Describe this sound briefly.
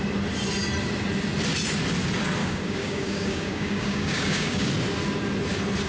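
Double-stack intermodal well cars rolling past close by: a steady rumble of steel wheels on rail.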